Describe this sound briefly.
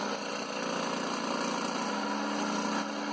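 Scroll saw running steadily, its blade cutting through MDF as the piece is fed by hand, a constant motor hum that swells slightly now and then.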